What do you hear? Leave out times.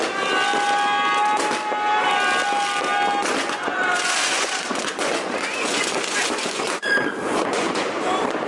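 Fireworks going off over a city: a continuous dense crackle of bangs and pops.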